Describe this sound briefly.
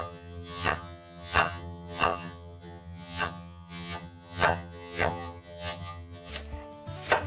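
Large kitchen knife shredding a red cabbage on a wooden cutting board.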